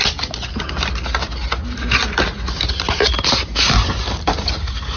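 Scattered light clicks, taps and rustling of cosmetic products and packaging being handled, with one sharper click just after the start.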